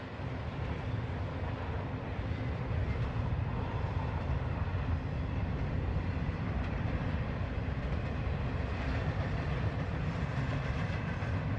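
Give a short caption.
Double-stack intermodal freight train rolling past, its steel wheels running on the rails under loaded container well cars.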